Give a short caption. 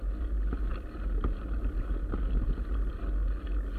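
Wind buffeting a mountain bike's action-camera microphone, a steady low rumble, mixed with the tyres rolling on a gravel track and occasional small knocks from the bike.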